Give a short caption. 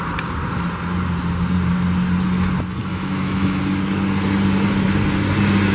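Jet engines of a taxiing Boeing 737-700 (CFM56-7B turbofans) running at low taxi thrust: a steady whine and rumble with a low hum underneath.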